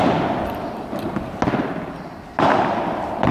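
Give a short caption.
Padel rally.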